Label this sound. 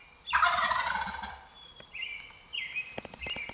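wild turkey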